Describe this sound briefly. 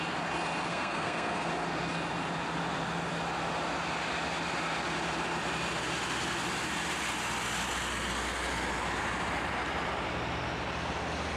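Airbus A319 jet engines running at taxi power, a steady rush.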